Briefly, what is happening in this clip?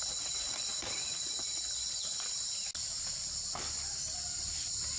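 Steady, high-pitched insect chorus.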